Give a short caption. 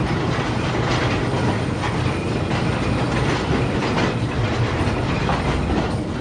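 1948 electric mine locomotive running under power along the mine track, a steady rumble with continuous rattling and clatter of its wheels on the rails.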